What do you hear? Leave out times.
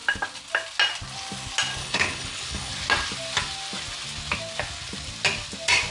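Diced tomatoes sizzling as they go into hot oil in a nonstick wok, over sautéed onion, garlic and ginger. A wooden spatula stirs them, and its sharp knocks on the pan come again and again through the steady sizzle.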